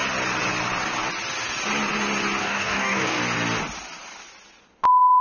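Corded electric drill boring into a wall, running steadily for about four seconds, then slowing and winding down with a falling pitch. Near the end a loud, steady single-pitch beep cuts in and cuts off.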